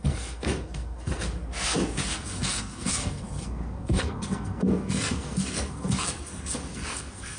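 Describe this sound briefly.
Hands shaping soft bread dough into balls on a floured wooden board: soft rubbing with irregular light pats and taps of dough on wood.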